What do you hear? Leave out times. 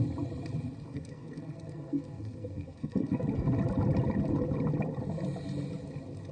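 Scuba diver breathing through a regulator, heard underwater through the camera housing.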